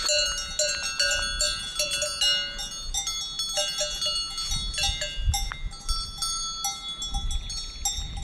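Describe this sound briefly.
Several livestock bells clanking irregularly and overlapping, as animals wearing them move about.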